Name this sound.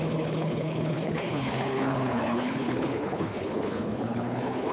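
diesel engine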